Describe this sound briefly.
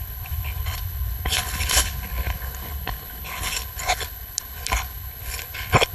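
Close handling noise from a clear plastic cup and a small tool.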